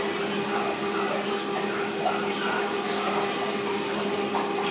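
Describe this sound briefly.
Underwater treadmill running with a steady motor hum and a high, constant whine, water churning in the tank as the dog walks.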